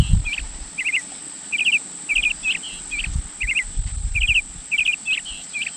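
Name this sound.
baby birds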